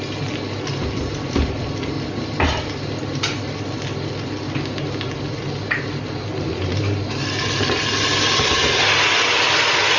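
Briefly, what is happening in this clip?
Sliced garlic sizzling in olive oil in a stainless steel saucepan.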